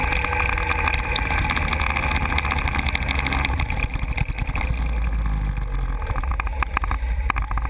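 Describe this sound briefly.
125cc two-stroke racing kart engine running steadily at low revs off the throttle, heard from on board with road and wind noise.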